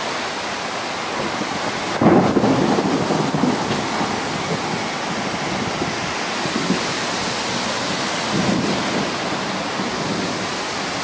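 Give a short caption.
Heavy rain and wind of a violent storm: a steady, dense rush of downpour.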